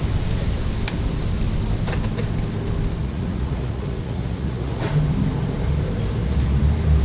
Chickerell, Dorset, UK - East St, Chickerell, 8am on WLD
world listening day, WLD
18 July 2012